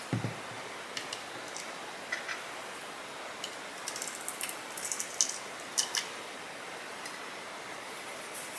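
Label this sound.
clicks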